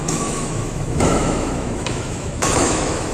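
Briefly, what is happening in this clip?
Badminton rackets striking the shuttlecock in a doubles rally: about eight sharp hits in quick succession, each ringing on in the echo of a large hall.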